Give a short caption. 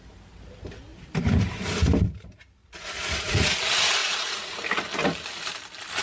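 Kitchen handling sounds at the refrigerator: knocks and clinks of jars and containers and rustling of a plastic bag of greens, in several short stretches that start and stop abruptly.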